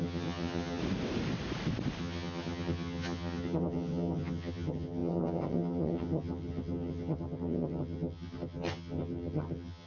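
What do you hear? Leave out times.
Dry branches being handled and broken, with rustling and several sharp cracks as the wood snaps.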